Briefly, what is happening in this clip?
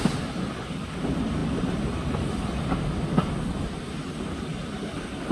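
Steam-hauled passenger train running along the line: a steady rumble of wheels on rails, with a few sharp clicks from the track.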